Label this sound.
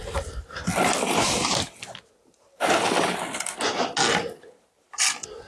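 soil sieving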